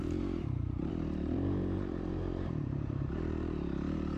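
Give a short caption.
Dirt bike engine heard close up from the bike being ridden, revving up and down constantly as the throttle is opened and rolled off along a twisty woods trail, with a few brief drops as the throttle is shut.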